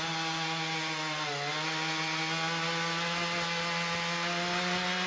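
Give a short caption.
A chainsaw in a Granberg Alaskan chainsaw mill runs at full throttle, ripping a mulberry log into slabs.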